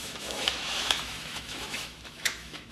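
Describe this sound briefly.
Eating noises.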